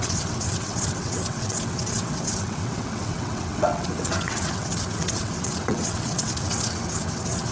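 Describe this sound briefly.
Stone roller of a sil batta dragged again and again over minced beef on the flat grinding stone: a steady run of short scraping strokes, with a few sharper clicks of stone now and then.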